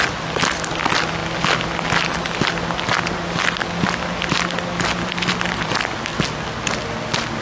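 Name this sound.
footsteps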